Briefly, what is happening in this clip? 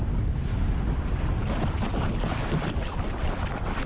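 Wind buffeting the microphone over water rushing and splashing along a sailing dinghy's hull as it sails in a fresh breeze.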